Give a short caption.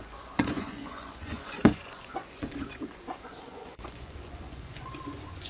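Chopped shallots, garlic and galangal scraped off a knife blade into a plastic basket.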